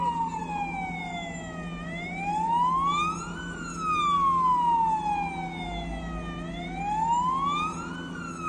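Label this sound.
ambulance siren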